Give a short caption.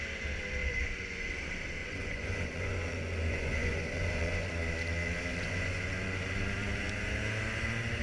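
Onboard sound of a racing kart's Rotax Junior Max 125cc two-stroke engine at racing speed, its revs climbing and dropping again and again, under a steady rush of wind and spray.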